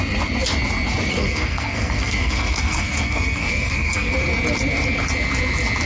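Several rabbits nibbling raw carrot, a quick irregular patter of small crisp bites and crunches, over a steady faint high-pitched whine.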